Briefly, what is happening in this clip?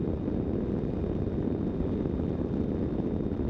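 Steady, loud wind rush from the airflow over the wing-mounted camera of an electric ultralight in flight.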